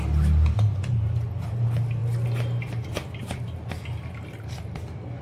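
Water poured over fresh chhena in a plastic strainer, splashing and dripping through the mesh, with scattered small clicks. This is the rinse that washes the vinegar out of the curd.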